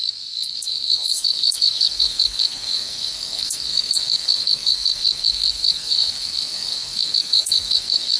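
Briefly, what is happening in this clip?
Sickle-bearing bush-cricket (Phaneroptera falcata) calling.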